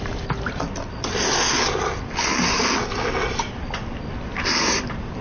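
A person slurping noodles: three noisy slurps, the last a short one near the end.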